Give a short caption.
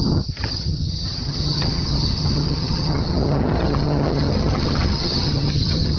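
Wind rushing over an action camera's microphone as a mountain bike, a 2019 Specialized Stumpjumper 29 alloy, descends a dirt trail at speed, its tyres rolling over dirt, with scattered clicks and knocks from bumps.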